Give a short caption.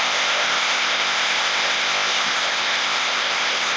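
Heavy rain falling on a sheet roof: a steady, unbroken downpour hiss with no thunder.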